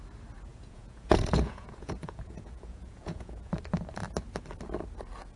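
Close handling noise from a small tripod phone stand being fitted and adjusted: a sharp knock about a second in, then a run of small clicks and scrapes.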